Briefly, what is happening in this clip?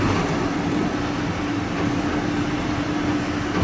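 Engine and road noise heard from inside a moving vehicle's cabin, steady throughout.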